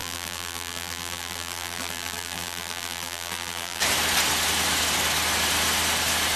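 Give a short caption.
Heavy engines running steadily, a constant low hum under a loud, even rush of machine noise.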